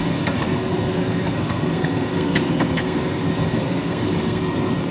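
A steady, fan-like kitchen hum and rumble, with a few light clicks of a spatula against the wok in the first three seconds while the chicken in coconut milk is stirred.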